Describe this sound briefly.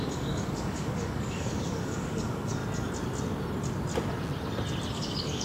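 Woodland birds calling and singing.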